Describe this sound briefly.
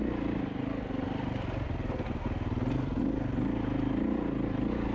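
Dirt bike engine running under constantly changing throttle.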